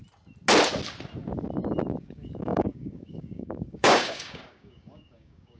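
Two loud rifle shots, one about a second in and one about four seconds in, each with a short fading echo, and a fainter shot between them.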